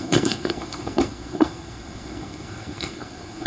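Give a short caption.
Hard plastic toy stove parts being handled by fingers: scattered light clicks and taps of plastic on plastic.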